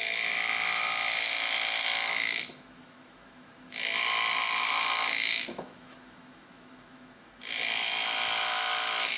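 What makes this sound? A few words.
pneumatic engraver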